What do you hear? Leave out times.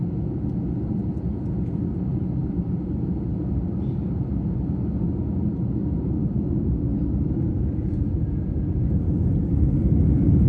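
Jet airliner's engines heard from inside the cabin: a steady low engine noise while the plane rolls.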